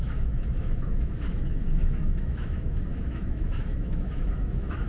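Footsteps at a walking pace, about two a second, over a steady low rumble of handling noise from a handheld camera carried while walking.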